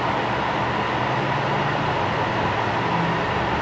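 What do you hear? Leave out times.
Steady background noise: an even hiss over a low hum.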